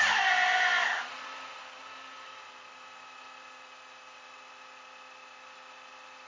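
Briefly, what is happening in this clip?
Flatbed tow truck's winch whining steadily as it pulls the car up the bed.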